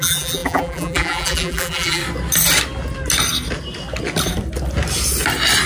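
Forks and spoons clicking and scraping against plates while chow mein noodles are eaten, with short slurps of noodles being sucked in.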